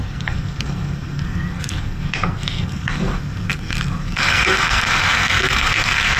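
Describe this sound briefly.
Vegetables stir-frying in a nonstick pan with a wooden spatula.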